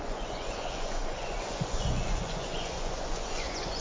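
Steak sizzling on the grate of a hot charcoal kettle grill, a steady hiss, with a few faint bird chirps.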